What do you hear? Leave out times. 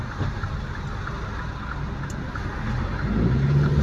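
Opel Vectra C2's engine and road rumble heard from inside the cabin.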